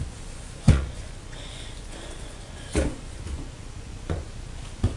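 About five dull knocks and bumps from handling, the loudest about a second in, as the handheld camera and the popsicle-stick model house are moved around.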